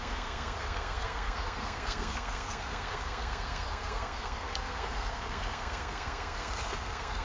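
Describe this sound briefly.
Steady outdoor buzz of insects among garden plants, with a low rumble of wind on the microphone and a couple of brief knocks from handling the phone.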